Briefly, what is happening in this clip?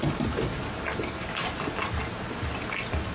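A person biting and chewing pepperoni pizza with the crust crunching, many short wet mouth clicks throughout.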